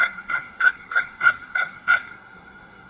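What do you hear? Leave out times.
Wild turkey calling.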